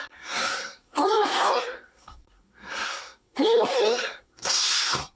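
A man's sneezing fit: a run of loud sneezes into the crook of his arm, about one every two seconds, each preceded by a quick, sharp intake of breath.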